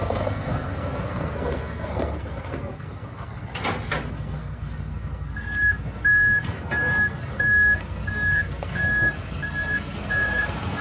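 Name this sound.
truck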